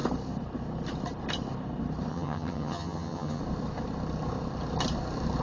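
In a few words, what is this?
snowblower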